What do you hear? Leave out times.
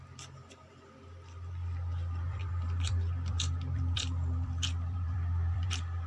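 Close-miked chewing of a handful of rice and leafy greens, with sharp crunches and wet mouth clicks scattered throughout.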